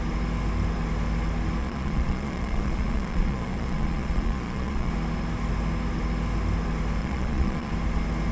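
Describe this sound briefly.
Steady low droning hum with a wash of hiss and a few fixed tones, unchanging throughout with a slight flutter.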